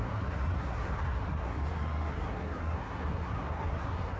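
Steady city road traffic: a continuous low rumble of passing and idling cars.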